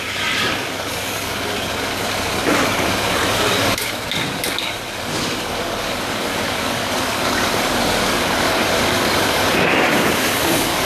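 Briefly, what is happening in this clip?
A truck engine running as a tractor unit pulls a trailer past, with sharp metal knocks and clanks coming in scattered runs.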